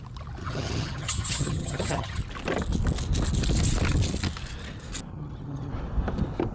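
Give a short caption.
Wind rumbling on the microphone, with splashing and sharp knocks as a hooked striped bass thrashes at the surface beside a kayak and is lifted aboard.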